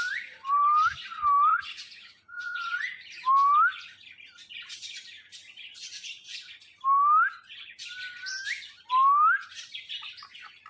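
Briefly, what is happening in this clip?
Caged Indian ringneck parakeets calling: short rising whistled notes repeated over and over, often two or three close together, over harsh scratchy chatter.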